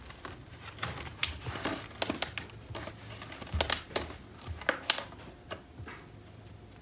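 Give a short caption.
Clear crinkly plastic rustling and crackling in irregular bursts as puppies chew and paw at it during play.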